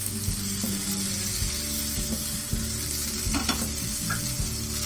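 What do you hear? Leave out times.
Tuna loin searing in very hot sesame and olive oil in a frying pan: a steady sizzle with scattered pops and crackles.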